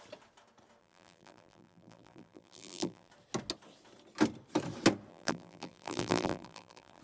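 Ford F-450 tailgate step being folded away: a series of clacks and knocks as the handle and the metal step collapse into the lowered tailgate, with a rattling scrape in the middle. A loud clunk comes near the end as the tailgate is lifted.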